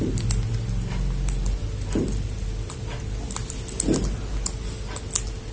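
Indian ringneck parrot eating small fruit: faint, irregular little clicks of its beak working the berries, with three soft duller sounds about two seconds apart.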